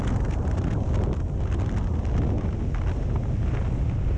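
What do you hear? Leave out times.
Wind buffeting the microphone on a moving boat: a loud, steady low rumble broken by many short crackling gusts, over the churn of the boat and water.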